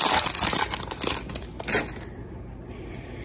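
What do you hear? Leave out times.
Plastic wrapper of a 2016 Topps Holiday baseball card pack being torn open and crinkled by hand.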